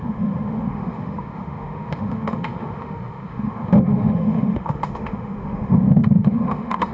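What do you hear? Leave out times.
Underwater hockey play heard underwater through the camera housing: a steady, muffled rumble and hiss of the pool water with scattered sharp clicks and knocks, several of them loud.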